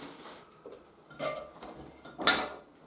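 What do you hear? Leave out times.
Small loose parts being handled in a hard plastic tool case: a bag of bolts set down and accessories lifted out, giving a few short clinks and knocks.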